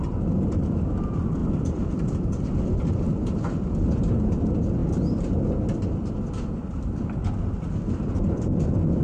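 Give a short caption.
Thunder rolling in long, low rumbles that swell and die away several times during a thunderstorm, over steady rain.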